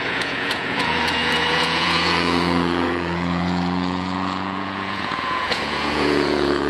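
Mitsubishi Lancer Evolution rally cars driving past at low revs, one after the other, their four-cylinder engines giving a steady droning note. The note changes as the second car follows the first about five and a half seconds in.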